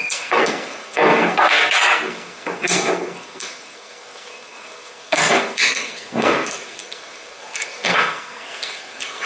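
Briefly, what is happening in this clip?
Handling noise of a kydex sheath and small hardware worked by hand: irregular clicks, taps and short scrapes of plastic and small parts.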